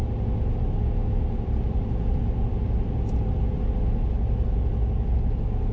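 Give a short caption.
Steady road noise inside the cab of a moving vehicle: the low rumble of engine and tyres on the road at a constant cruising speed.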